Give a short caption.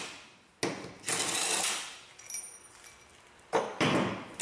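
A cordless power tool spins out bolts from the car's steel underbody in a series of short bursts.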